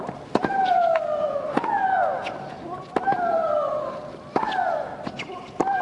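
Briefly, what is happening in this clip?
A hushed tennis stadium.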